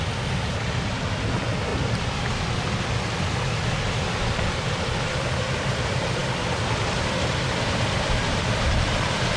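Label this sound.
waterfall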